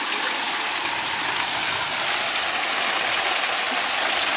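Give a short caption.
Water pouring from inlet pipes into concrete trout-farm raceway ponds: a steady splashing rush of water.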